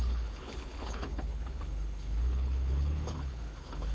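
Off-road vehicle's engine running at low revs while it crawls over a rocky trail, with a few short knocks and creaks. The engine note swells for a moment a little past the middle.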